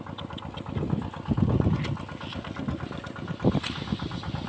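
Small water-pump engine running steadily, a fast even chugging, with louder thumps about a second and a half and nearly four seconds in.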